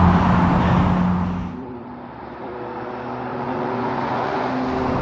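Road traffic: a car going past close by, its engine and tyre noise loud until it cuts off about two seconds in, followed by a quieter steady engine hum that slowly grows louder.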